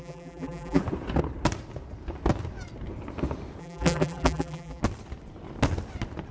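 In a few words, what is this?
fireworks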